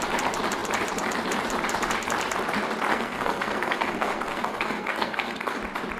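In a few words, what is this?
applause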